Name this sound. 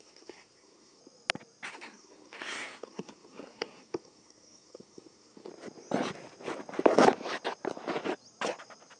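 footsteps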